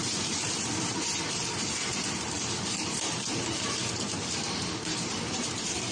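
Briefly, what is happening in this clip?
Plastic film crinkling and rustling as it is wrapped around a knife's wooden handle.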